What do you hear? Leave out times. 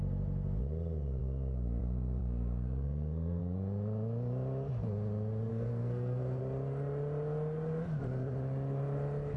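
Honda CB650F inline-four engine through an aftermarket CS 4-2-1 full exhaust, heard from the rider's seat.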